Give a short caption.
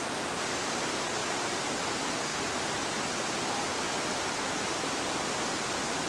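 Large waterfall pouring down a tall rock cliff: a loud, steady rush of falling water.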